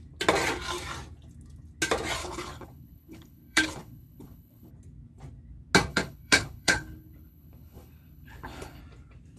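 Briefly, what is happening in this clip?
Metal spoon stirring potatoes in masala in an aluminium pot: a few short scraping strokes.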